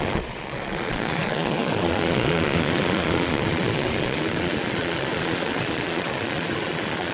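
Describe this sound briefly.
Floodwater rushing steadily over a small dam and down a creek, a loud even rush of water.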